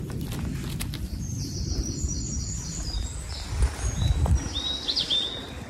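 A small songbird singing a run of high, thin notes and short trills over a steady low rumble, with two dull thuds about four seconds in.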